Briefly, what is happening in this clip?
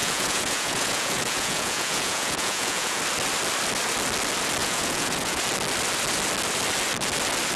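Loud, steady wind rushing over the microphone of a camera on a motorcycle moving at road speed, a constant roar that covers the engine and tyre sound.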